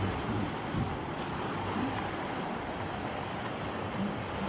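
Sea surf washing onto the beach, with wind, as a steady rushing noise.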